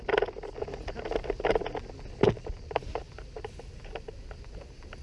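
Wind rumble on the camera microphone with a string of clicks and rustles from a tandem paraglider's harness and gear as it lands on grass; a louder knock comes about two seconds in.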